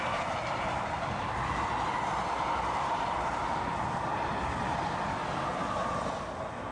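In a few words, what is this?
freight train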